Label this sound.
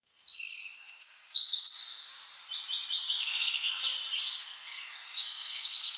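bird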